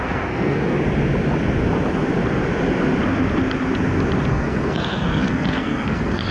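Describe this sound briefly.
Artificial waterfalls rushing down rockwork in a steady roar of falling water, mixed with wind buffeting the action camera's microphone.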